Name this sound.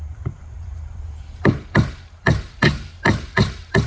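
hammer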